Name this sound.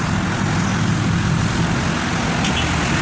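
traffic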